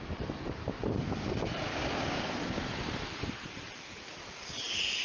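Surf washing up a black-sand beach, with wind buffeting the microphone in the first couple of seconds. About four and a half seconds in, a wave's swash rushes up around the feet with a louder hiss of foam, which cuts off suddenly about a second later.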